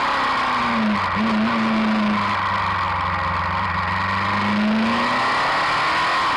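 Suzuki Inazuma 750's inline-four engine running loudly under way on freshly adjusted carburettors, with wind rush. The engine pitch drops sharply about a second in, as at a gear change, holds steadier through the middle, then rises under acceleration and dips again near the end.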